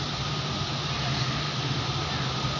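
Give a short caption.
Steady open-air ambience from a high balcony: a constant low mechanical hum and drone, with faint distant voices.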